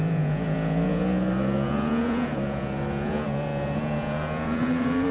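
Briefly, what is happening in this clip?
Racing motorcycle engine heard from onboard at full race pace, its pitch climbing in repeated steps as it accelerates up through the gears.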